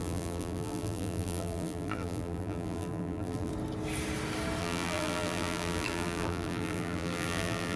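Beaten egg sizzling in a rectangular tamagoyaki pan. The sizzle grows louder about three and a half seconds in, when more egg mixture is poured into the hot pan. There are a couple of light clicks of chopsticks against the pan.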